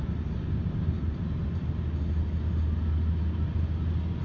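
Steady low rumble of engine and road noise heard from inside a moving car.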